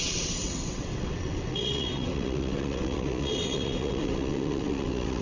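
A coach's diesel engine running as the bus pulls away, with a loud burst of air hiss at the start that fades within a second. There are two short horn toots, about one and a half and three and a half seconds in, and the engine note rises near the end as it accelerates.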